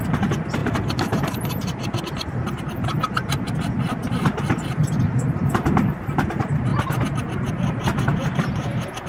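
Sandpaper rubbed by hand over a workpiece, a dense run of short scratching strokes.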